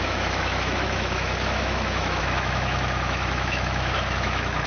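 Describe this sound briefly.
Ford farm tractor engine running at low to moderate speed, its pitch stepping up and down several times as the tractor works its front loader and moves logs.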